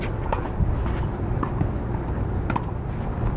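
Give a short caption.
Tennis balls struck back and forth with rackets in a rally.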